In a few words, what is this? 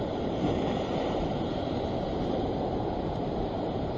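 ocean waves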